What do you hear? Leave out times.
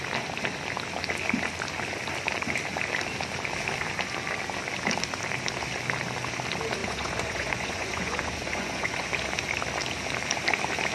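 Battered banana pieces (maruya) deep-frying in hot oil: a steady sizzle full of small crackles.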